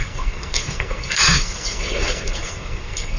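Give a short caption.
A run of small clicks and taps from handling screws and a thread-lock bottle on the workbench.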